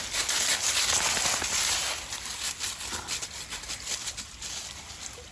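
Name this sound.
footsteps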